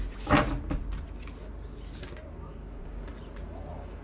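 Oracle cards being handled as one is drawn from the deck: a brief sharp rustle of card stock about half a second in, then a few faint light taps and slides.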